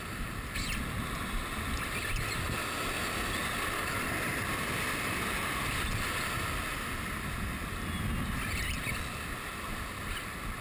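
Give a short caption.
Surf washing over shoreline rocks, with wind rumbling on the microphone and a spinning reel being cranked steadily.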